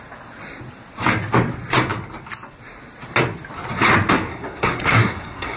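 Sheet-metal blower compartment cover of a gas furnace being worked back into place: from about a second in, an irregular string of knocks, clunks and short scrapes of metal panel on cabinet.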